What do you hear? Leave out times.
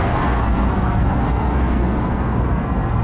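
City street traffic: cars passing one after another on a wide road, each swelling and fading over a steady low rumble.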